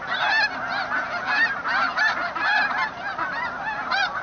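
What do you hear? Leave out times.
A large flock of snow geese calling, a continuous chorus of many overlapping honks.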